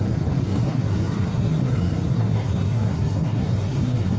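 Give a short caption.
Steady, fairly loud low rumbling background noise.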